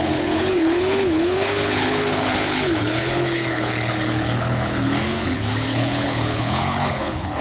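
Mud racing truck engines revving hard, their pitch rising and falling again and again.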